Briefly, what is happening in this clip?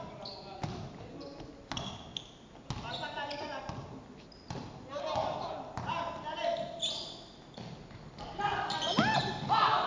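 Basketball dribbled on a hardwood gym floor in play, with repeated sharp bounces echoing in a large hall under players' shouting voices.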